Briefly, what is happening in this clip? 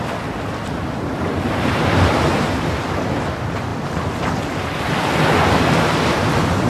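Surf breaking on a sandy beach.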